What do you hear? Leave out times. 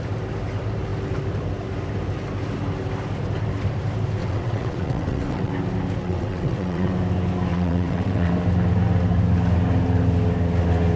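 Towboat's outboard engine running under way.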